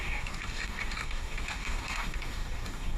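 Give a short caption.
Airsoft guns firing: rapid clattering trains of clicks.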